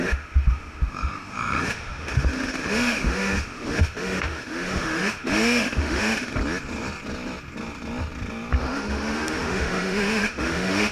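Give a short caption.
Yamaha YZ125 125cc two-stroke dirt bike engine heard from on board, revving up and falling back over and over as it rides rough trail, with knocks and clatter from the bumps.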